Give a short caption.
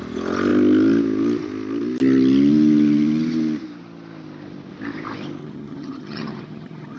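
Dirt bike engine revving up through the gears and backing off, several times over, as the bike accelerates along a dirt trail, with bursts of rushing noise over the microphone.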